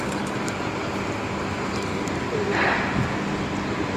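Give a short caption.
Feral pigeons cooing softly over a steady background hum.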